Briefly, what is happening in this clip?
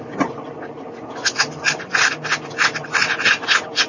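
Raw lobster tail shell being handled and cracked apart by hand: scattered crackles and sharp clicks.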